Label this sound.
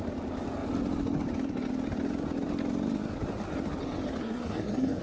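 dirt bike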